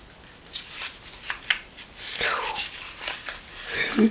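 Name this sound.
plastic bag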